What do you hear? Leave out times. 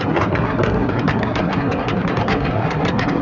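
Motorboat running fast, a steady rush of engine and churning water, with wind buffeting the microphone throughout.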